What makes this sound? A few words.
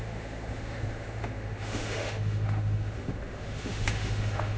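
boat engine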